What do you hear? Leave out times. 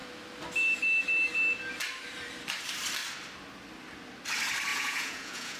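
Small electric wheel motors of a two-wheeled remote-control stunt bounce car whirring in two short spurts as it drives over a tiled floor.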